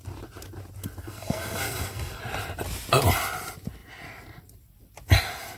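A man breathing hard, with a low grunt of effort, as he struggles to push a plastic electrical plug onto a car's clutch position sensor and it won't seat. Faint clicks from handling the plug; one short sharp knock near the end is the loudest sound.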